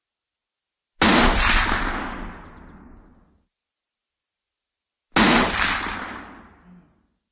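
Two rifle shots about four seconds apart, each a sharp crack followed by a long echoing tail that dies away over about two seconds.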